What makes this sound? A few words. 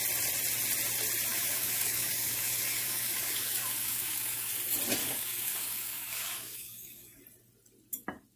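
frying pan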